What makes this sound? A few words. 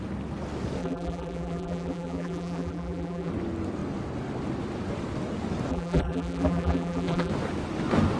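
motorboat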